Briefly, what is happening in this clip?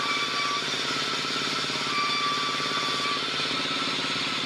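Wood bandsaw mill running steadily.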